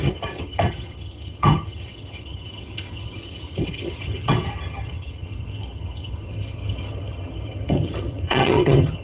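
A wooden spoon stirs and scoops a wet vegetable stew in a stainless steel pot. A few single knocks of spoon on pot are spaced out, with quiet stirring between them, and a louder short clatter comes near the end.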